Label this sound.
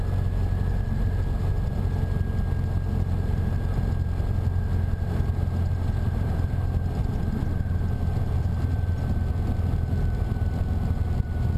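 aircraft engine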